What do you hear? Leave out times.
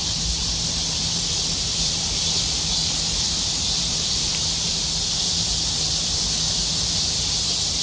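Steady high-pitched outdoor insect chorus, a continuous hiss with a faint pulsing, over a steady low hum.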